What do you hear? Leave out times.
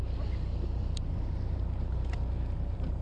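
A fishing boat's engine runs with a steady low hum, with water washing along the hull and wind on the microphone.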